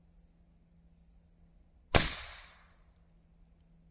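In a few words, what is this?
rifle shot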